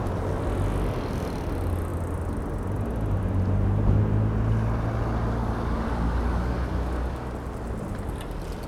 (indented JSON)
{
  "title": "Berlin: Vermessungspunkt Maybachufer / Bürknerstraße - Klangvermessung Kreuzkölln ::: 19.12.2011 ::: 19:03",
  "date": "2011-12-19 19:03:00",
  "latitude": "52.49",
  "longitude": "13.43",
  "altitude": "39",
  "timezone": "Europe/Berlin"
}